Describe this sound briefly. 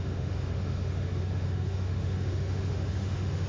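Low steady drone of a bus engine heard inside the cabin, the louder part.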